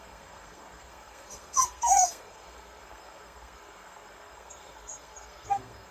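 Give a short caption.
A dog whining.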